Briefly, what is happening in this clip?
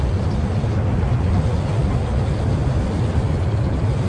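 Steady low outdoor rumble with no clear pitch.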